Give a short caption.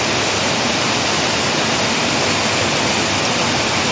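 Heavy rain falling, a steady, even hiss of downpour.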